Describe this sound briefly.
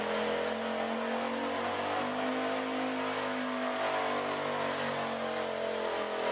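Big-block gasoline V8 of a Pro Street pulling pickup running at high revs under full load as it drags a weight-transfer sled.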